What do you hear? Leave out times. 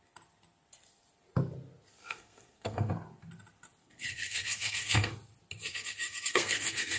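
Hands working on a circuit board: scattered knocks and clicks.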